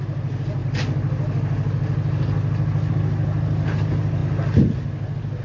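A boat's engine running steadily with a fast, even low throb, with a sharp click about half a second in and a dull thump near the end.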